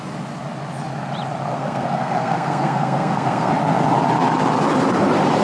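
Vehicle noise, a steady whir that swells for about five seconds and then fades.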